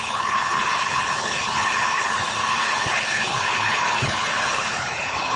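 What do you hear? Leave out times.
Electric heat gun running steadily, its fan blowing with an even whir as it heat-shrinks window tint film onto a curved tractor window.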